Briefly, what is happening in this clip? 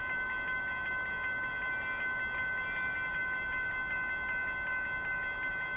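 Railroad grade-crossing warning bell ringing steadily with the crossing activated.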